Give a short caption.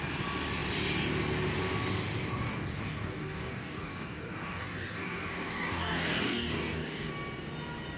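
Road traffic passing close by: a small box truck and motorcycles drive past, the engine and tyre noise swelling and fading with each pass.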